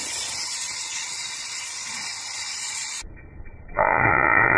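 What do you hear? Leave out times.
Stuart 10V model steam engine running on its supply hose, with a steady loud hiss of the supply escaping as it turns over poorly.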